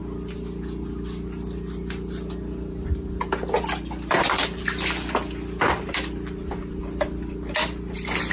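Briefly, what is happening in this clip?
Water sloshing and dripping in a plastic bucket as a bathing sponge is dipped and wrung out, with scattered sharp knocks and splashes over a steady low hum.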